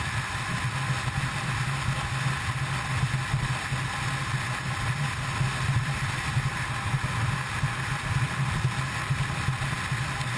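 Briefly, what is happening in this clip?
Kawasaki ZX-10R sportbike's inline-four engine running at a steady highway cruise, with wind rushing over the microphone.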